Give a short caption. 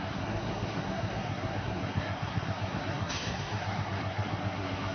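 Class 67 diesel locomotive passing with rolling wheel and rail noise.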